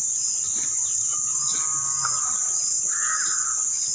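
Steady high-pitched insect drone, with a faint pulsing chirp under it and a couple of bird calls about two and three seconds in.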